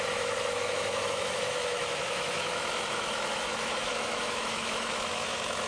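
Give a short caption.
John Deere 2650 tractor's four-cylinder diesel engine running steadily as it drives and works the front loader, its engine speed shifting a few times.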